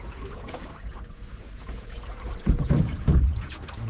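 Water lapping against the hull of a small boat on calm sea, with a few loud, low thumps about three seconds in.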